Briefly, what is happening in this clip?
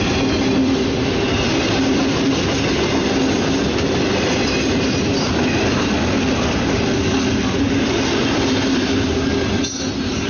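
Double-stack intermodal freight train rolling past at close range: steady wheel-on-rail noise of the well cars.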